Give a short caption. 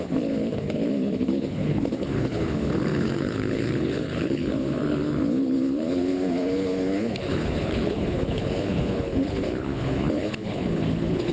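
1989 Honda CR500's single-cylinder two-stroke engine, heard onboard, running hard around a motocross track. Its pitch climbs and drops again and again as the throttle is opened and shut.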